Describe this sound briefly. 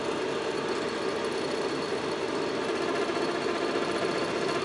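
Metal lathe running steadily.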